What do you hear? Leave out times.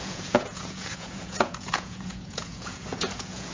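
Hands rummaging through a cardboard box of clothing, pulling garments out: an irregular run of rustles and small sharp clicks and crinkles, a few of them louder.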